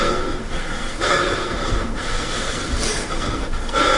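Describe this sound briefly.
A person panting.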